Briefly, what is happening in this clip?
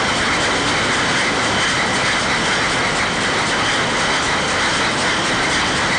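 Beer bottling line running: a dense, continuous clatter of glass bottles on the conveyors over the steady noise of the filling machinery, with a steady high whine. Loud throughout.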